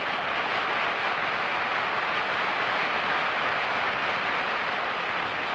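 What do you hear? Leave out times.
Studio audience applauding.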